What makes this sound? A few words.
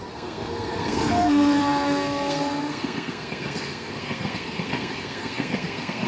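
passenger train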